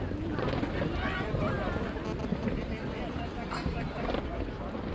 Neuss, Deutschland - museums island hombroich, langen founation, sky event
On the meadow in front of the Langen Foundation during the sky event of Otto Piene. The sound of people walking and talking while the event preparation - long helium filled plastic tubes lifted in the air swinging in the wind and the sound as a new tubes gots filled with helium. In beween distorton signals by mobile phones.
soundmap d - social ambiences, topographic field recordings and art spaces
Neuss, Germany